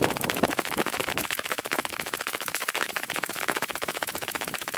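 Footsteps crunching in snow while walking, a dense, steady crackle.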